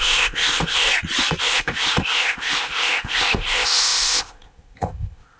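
Hand air pump inflating a drop-stitch inflatable boat floor: an even rasping hiss on each stroke, about three strokes a second, stopping about four and a half seconds in.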